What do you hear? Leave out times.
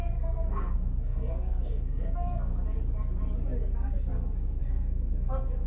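A ferry's engine running with a steady low drone, and people's voices talking over it.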